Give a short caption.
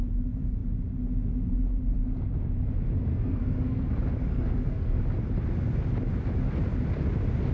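Steady low rumble of wind on the microphone and road noise from travelling along a wet road.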